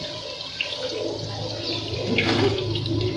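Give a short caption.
Fried malpuas being dropped into a pan of sugar syrup.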